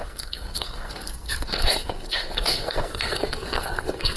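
Close-miked mouth sounds of a person eating braised fish: wet chewing and lip smacking, with irregular sharp clicks several times a second.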